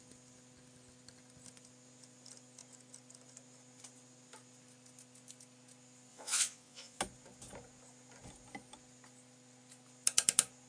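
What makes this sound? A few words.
milling machine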